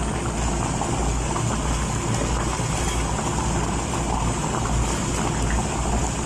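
Thickened tomato sweet-and-sour sauce boiling in a frying pan: a steady, soft bubbling with scattered small pops.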